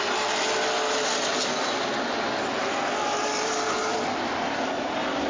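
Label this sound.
race car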